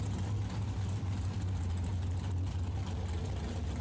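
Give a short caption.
Oldsmobile drag car's engine idling.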